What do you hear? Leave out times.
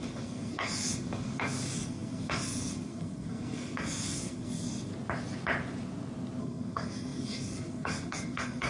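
Chalk on a chalkboard: irregular short scraping strokes and taps as lines of a triangle are drawn, over a faint steady hum.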